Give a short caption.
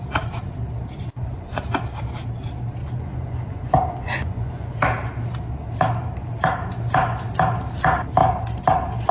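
Chef's knife slicing daikon radish and carrot on a thick wooden cutting board.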